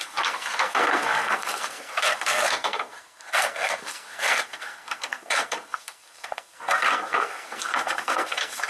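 Irregular rustling, scraping and knocks as a drill-driven drum drain auger and a rag are handled and bumped against a wooden sink cabinet. There is no steady motor sound, so the drill is not spinning the cable.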